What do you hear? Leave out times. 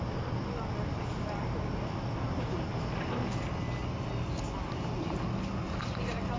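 A steady low rumble of store background noise, with a few faint knocks from the camera being handled close against a jacket.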